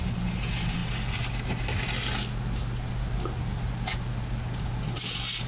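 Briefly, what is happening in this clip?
Craft-knife blade drawn through soft foam along a metal straight edge.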